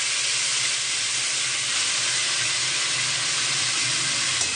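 Freshly chopped fenugreek leaves sizzling in hot refined oil in a steel kadai, just dropped in: a steady, loud frying hiss.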